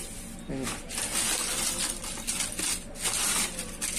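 Plastic bag crinkling and foil-and-plastic blister packs of pills rustling and clicking against each other as a hand rummages through a bin of them, an irregular crackle starting about a second in.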